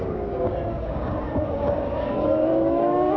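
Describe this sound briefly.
Formula One engines, the Williams-Renault V10s, running at racing speed.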